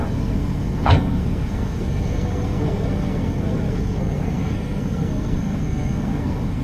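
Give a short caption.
A 1968 Chevelle Nomad wagon driving, with its engine and road noise making a steady low rumble.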